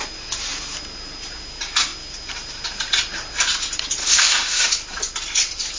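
Scattered faint clicks and rustles, with a sharper click about two seconds in and a cluster of clicks near five seconds.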